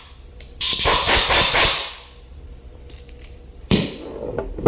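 Compressed air rushing out of an air die grinder body with its vane motor removed, in about five quick pulsing blasts as the lever is pressed, like a blowgun. Near the end come a few sharp clicks as the air hose fitting is handled.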